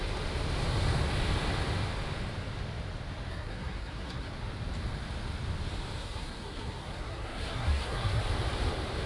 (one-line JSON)
{"title": "Baishawan Beach, New Taipei City - Sound of the waves", "date": "2016-04-17 07:03:00", "description": "at the seaside, Sound of the waves", "latitude": "25.28", "longitude": "121.52", "timezone": "Asia/Taipei"}